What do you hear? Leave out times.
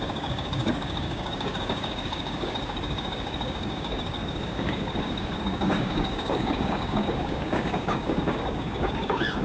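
Passenger coaches of a train hauled by a Class 20 diesel locomotive rolling past and pulling away, their wheels clicking irregularly over the rail joints.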